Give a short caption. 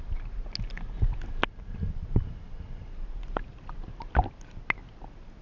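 Water sloshing and gurgling heard through a submerged GoPro housing on a snorkel mask, muffled, with irregular swishes and scattered clicks.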